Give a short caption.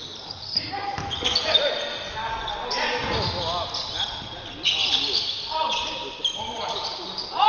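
Live basketball game sound in a gym: the ball bouncing on the hardwood court and sneakers squeaking in short sharp chirps.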